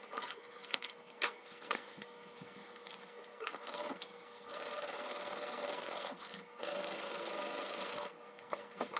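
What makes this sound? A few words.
sewing machine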